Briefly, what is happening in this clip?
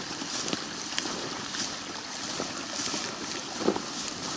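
A rocky creek flowing steadily, with footsteps brushing through tall grass and ferns.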